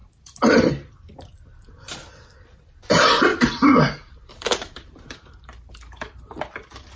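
A man coughing hard twice, once about half a second in and again, longer, around two and a half seconds in. He is coughing on the heat of spicy boiled crawfish.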